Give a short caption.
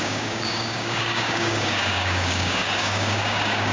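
Caterpillar wheel loader's diesel engine running steadily under load as the machine pushes its bucket into a pile of mixed waste.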